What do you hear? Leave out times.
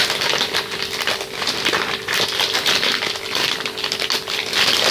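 Thin clear plastic bag crinkling and rustling as hands handle it and slide folded paper game maps out of it, a continual run of small crackles.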